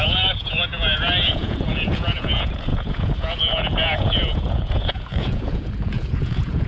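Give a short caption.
Wind buffeting the microphone, a steady low rumble throughout.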